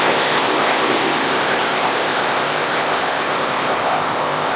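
Steady rushing noise of a steel-coil freight train's loaded wagons rolling along the rails, with a faint held tone in the middle.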